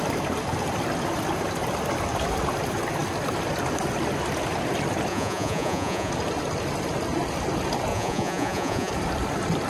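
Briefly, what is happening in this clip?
Shallow rocky creek flowing, a steady rushing and trickling of water over stones.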